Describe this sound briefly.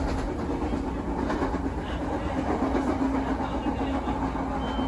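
Inside a CTA 2600-series rapid transit car in motion: steady rumble of wheels on rail and traction motors.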